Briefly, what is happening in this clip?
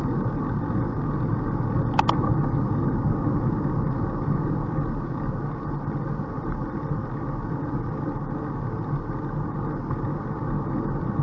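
Steady rushing wind and road noise from a bicycle ride, with a few sharp clicks scattered through.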